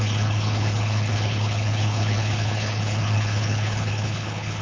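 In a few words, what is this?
diesel engine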